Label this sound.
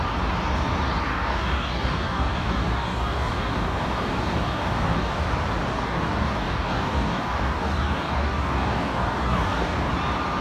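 jet airliner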